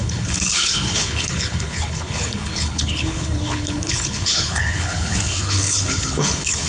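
A baby macaque eating watermelon: scattered short wet smacks and clicks as it bites and chews the slice, the loudest near the end, over a low steady background.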